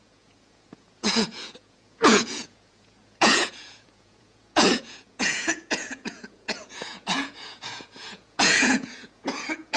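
A man coughing hard in fits: a few single coughs spaced about a second apart, then a quick, uneven run of coughs through the second half.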